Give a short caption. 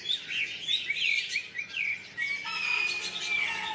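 Birds chirping: a busy stream of short, quick chirps.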